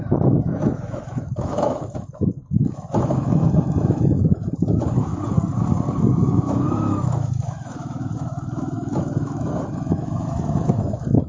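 A motor engine running steadily, its pitch rising slightly partway through.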